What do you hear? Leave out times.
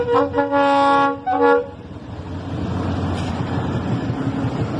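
Freight train wheels rumbling steadily along the track.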